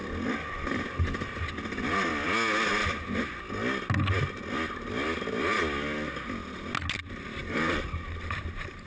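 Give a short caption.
Dirt bike engine revving up and down continuously as the bike rides a rough trail, with knocks and clatter from the bike over bumps.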